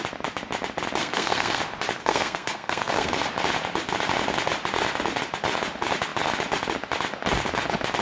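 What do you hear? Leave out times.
Sustained small-arms gunfire: many rifles firing rapidly at once in a dense, continuous crackle of shots.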